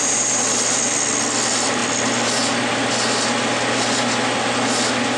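Clausing metal lathe running, with a lathe tool taking a cut on a spinning mild steel taper fed by hand through the compound: a steady machine hum under the hiss of cutting. A higher hiss on top fades out about one and a half seconds in.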